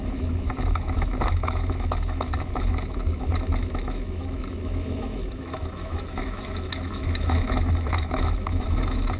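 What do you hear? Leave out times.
Mountain bike riding a sandy dirt trail: wind rushing over the handlebar camera's microphone with a steady low rumble, and frequent clicks and knocks from the bike rattling over bumps.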